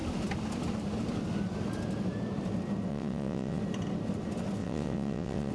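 Boeing 747-400 flight-deck noise on the landing: a loud, steady rumble of engines and airflow, with a faint high whine that rises slightly about one and a half seconds in and then holds steady.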